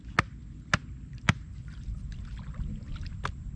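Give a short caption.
Muddy floodwater splashing and sloshing in two bursts as a bamboo-slat screen trap is swept through it.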